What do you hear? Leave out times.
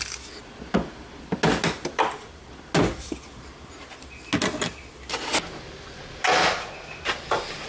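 Plastic trim clips being pried out and the Infiniti Q50's trunk trim panel and carpeted liner pulled free: a string of irregular sharp snaps and knocks with scraping between them.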